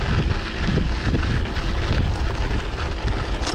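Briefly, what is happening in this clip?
Wind noise on the microphone over the rumble and rattle of a bicycle rolling over a rough path, with scattered small knocks.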